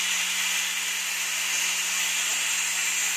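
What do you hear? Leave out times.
Handheld electric angle grinder with a flap disc grinding metal, throwing sparks, to ease the tight fit of a three-wheeler clutch part so its bearing sits loosely.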